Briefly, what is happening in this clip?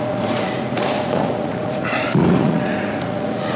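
Sneakers thudding on a hardwood gym floor as a person steps out into lunges.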